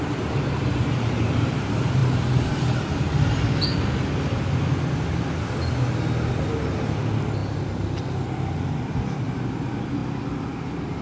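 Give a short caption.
City street traffic: cars and motorcycles driving past with a steady engine hum and tyre noise.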